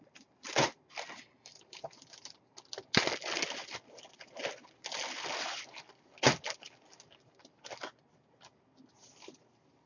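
Clear plastic bag around a jersey crinkling and rustling in irregular bursts as it is handled, with one sharp click about six seconds in.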